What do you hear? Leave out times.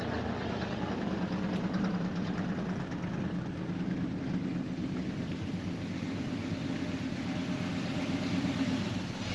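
Classic and muscle cars' engines running as the cars pull away past one after another.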